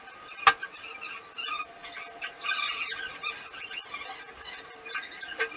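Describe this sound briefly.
Hands preparing a face mask at a ceramic sink: light clicks, clinks and squeaky scraping of stirring in a small dish.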